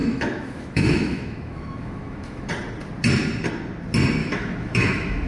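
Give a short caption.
About six sharp hammer-like strikes at irregular spacing, each ringing briefly, as in tyre-shop work. A low engine rumble.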